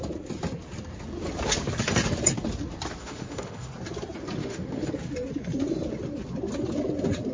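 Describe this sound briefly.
A loft full of racing pigeons cooing continuously, with a few short sharp knocks among the cooing.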